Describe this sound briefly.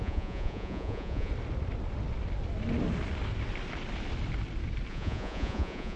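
Wind buffeting the microphone of a skier on a fast downhill run: a steady, loud low rumble with rushing hiss above it.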